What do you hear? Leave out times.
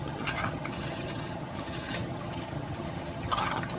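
A silicone slotted spoon stirring shrimp and mussels in an enamelled pot, with irregular scrapes and light knocks against the pot, over a steady low hum.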